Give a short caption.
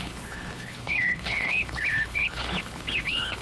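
Birds calling outdoors.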